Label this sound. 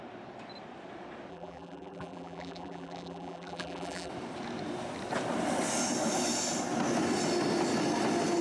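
freight train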